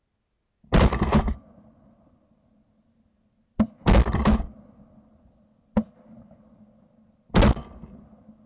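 Three shotgun shots fired at Canada geese in flight, about three seconds apart, each dying away over about a second. Two brief sharp clicks fall between the shots.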